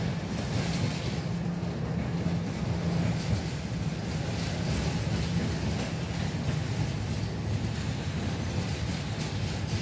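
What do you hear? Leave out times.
71-605A tram running along the track, heard from inside the car: a steady low rumble of wheels and running gear, with rail clicks and rattles.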